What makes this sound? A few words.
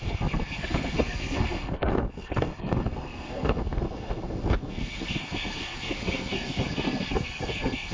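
wind noise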